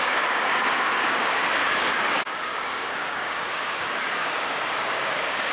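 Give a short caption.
Passenger train of blue-and-white ČD coaches rolling past, with steady rail noise, clickety-clack of wheels over rail joints and points, and thin squealing tones.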